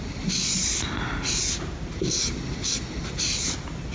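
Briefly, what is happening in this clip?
Cotton ball damp with nail polish remover rubbed back and forth over a handgun slide, a soft scrubbing swish with each of several passes, wiping the excess polish off the color-filled engraving.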